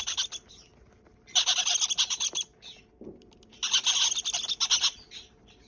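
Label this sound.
conure chick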